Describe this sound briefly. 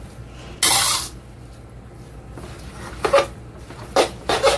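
A spatula scraping and knocking against a wok as rice vermicelli is stir-fried and tossed.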